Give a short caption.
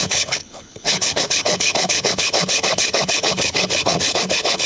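Wood being worked with a hand tool: a long stretch of fast, steady rasping, as from sawing or filing.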